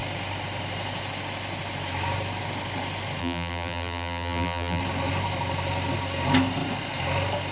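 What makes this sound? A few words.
backhoe loader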